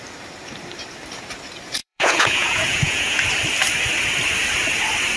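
Footsteps on a dry, leaf-littered dirt trail: faint at first, then, after a brief dropout about halfway through, louder over a steady high hiss, with a few short crunching steps.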